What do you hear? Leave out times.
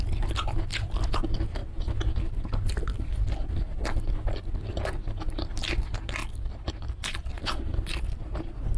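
Close-miked chewing and biting of a mouthful of rice, spicy beef and raw vegetables, with many irregular sharp crunches and mouth clicks.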